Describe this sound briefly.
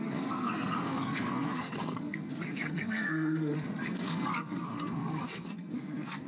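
Steady babble of many overlapping voices: a room full of students chatting among themselves while they work on a set question.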